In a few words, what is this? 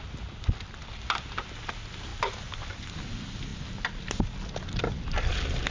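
campfire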